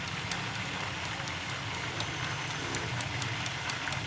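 Chopsticks beating eggs in a ceramic bowl, with scattered light clicks against the bowl, over a steady low mechanical hum.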